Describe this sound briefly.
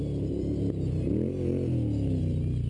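Kawasaki KFX700 ATV's V-twin engine through an aftermarket Muzzy Super Pro exhaust, revving up and down again and again.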